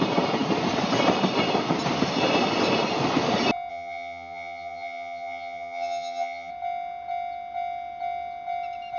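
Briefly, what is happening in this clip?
A freight train of mostly empty Koki 104 container flatcars passing close by, its wheels clattering over the rail joints.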